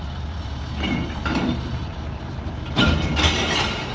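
Steady low hum of an idling engine in the background. Near the end comes a louder rustling of palm fronds brushing close to the microphone, with lighter rustling about a second in.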